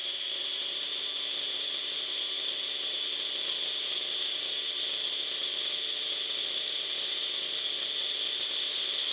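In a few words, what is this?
model engine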